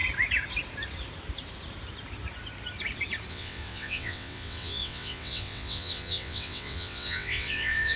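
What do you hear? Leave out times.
Wild birds singing, quick high chirps and trills in several bursts.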